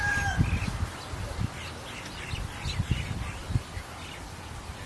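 The tail of a rooster's crow, a long held note that trails off about half a second in. After it come faint, scattered bird chirps and occasional low thuds.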